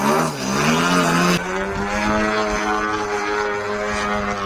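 Desert Aircraft DA-120 twin-cylinder two-stroke petrol engine and propeller of a large radio-controlled aerobatic plane, its note rising and falling in pitch several times, then about one and a half seconds in turning abruptly into a quieter, steady drone. The engine is running cleanly, its earlier trouble cured by a manual carburettor needle setting.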